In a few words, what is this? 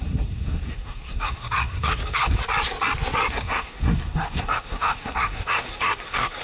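dog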